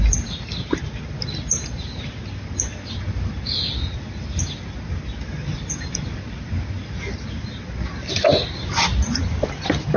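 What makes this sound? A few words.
bird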